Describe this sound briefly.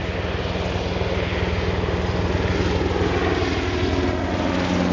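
UH-60JA Black Hawk helicopter flying overhead, its twin turboshaft engines and rotor blades chopping.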